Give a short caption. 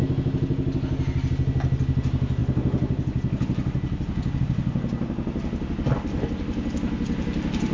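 Boeing CH-47 Chinook tandem-rotor helicopter flying overhead.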